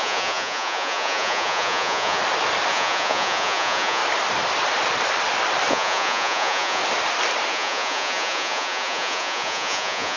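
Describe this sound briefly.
The River Lyn rushing over rocks and boulders, a steady, even rush of water.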